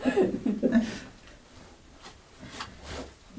Mazaugues, France - Exploding dynamite
Into the Mazaugues underground bauxite mine, we explode a tunnel with a dynamite stick. It's made in aim to enter in a new cave. A big well is mined, in order to reach the actually impossible to access cave. The explosion has an EXTREMELY high pressure. So, you wont hear a bam, but only the recorder becoming completely lost, because of the sticked sensors.